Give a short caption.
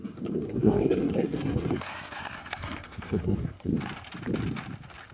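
Hoofbeats of a Morgan horse walking on dry packed dirt, mixed with the rattle of a plastic shopping cart's wheels as it is dragged behind on a rope.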